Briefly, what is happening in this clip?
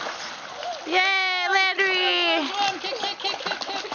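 A big splash as an adult holding a toddler jumps feet-first into a swimming pool.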